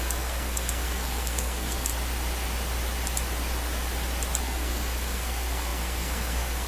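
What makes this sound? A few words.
computer mouse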